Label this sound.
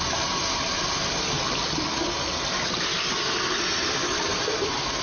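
water tap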